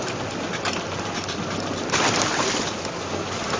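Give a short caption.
Off-road vehicle crawling along a rutted dirt track: engine running low under a steady rush of noise.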